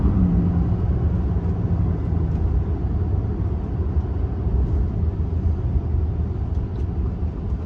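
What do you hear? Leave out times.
Cabin sound of a moving Aston Martin DBX 707: a steady low rumble from the engine and the road.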